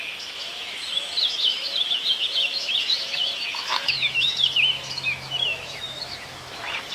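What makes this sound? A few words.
insects, birds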